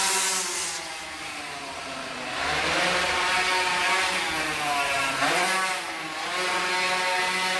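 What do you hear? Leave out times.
Go-kart engine revving hard and easing off through the turns of a lap.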